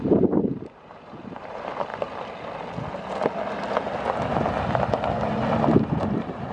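A 2011 Ford F-250 Super Duty's 6.7-litre V8 diesel running, under wind buffeting the microphone, with a strong gust about half a second in.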